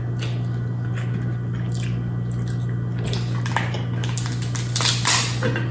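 Close-up eating sounds of boiled seafood: wet chewing and smacking, with small cracks and clicks as shells are peeled, and a louder bite about five seconds in. A steady low hum runs underneath.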